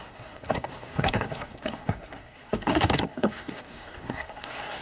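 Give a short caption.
Gasoline pouring from a plastic gas can's spout into an ATV's fuel tank.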